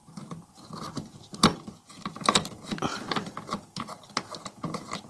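Irregular small clicks and scrapes of hands working a metal motor start capacitor free of its mounting bracket and wiring on a clothes dryer motor, with one sharper click about one and a half seconds in.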